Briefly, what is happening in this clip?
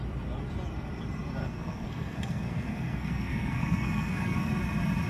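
Busy roadside street ambience: a steady traffic rumble with indistinct voices of people around a food stall.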